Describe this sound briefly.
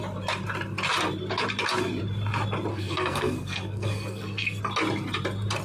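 Backhoe loader's diesel engine running steadily, with irregular clanks, knocks and scrapes of the steel bucket against rock as it digs out boulders and loads them into a tractor trolley.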